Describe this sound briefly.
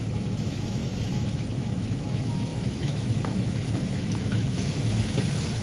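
Minced pork sizzling steadily in hot flaxseed oil in a large iron wok, with a couple of light clicks from the spatula and chopsticks.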